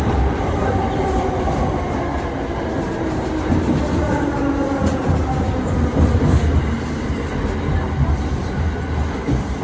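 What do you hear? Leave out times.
Yamanote Line electric commuter train running on the rails, rumbling, with a few sharp clicks from the track. Its motor whine falls slowly and steadily in pitch and the running noise fades, as the train slows for the next station.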